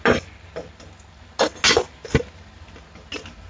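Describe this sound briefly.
Perforated steel skimmer knocking and clinking against a frying kadai while scooping fried momos out of the oil: about ten sharp, uneven clinks.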